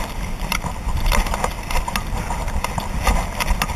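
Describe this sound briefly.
Handling noise from a camera strapped to a hunting dog's harness: rustling and irregular clicks and knocks as the dog and harness move, over a steady low rumble of wind on the microphone.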